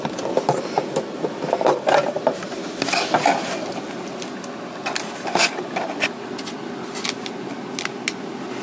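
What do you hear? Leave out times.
Hard plastic case of a transistor radio kit being handled and opened.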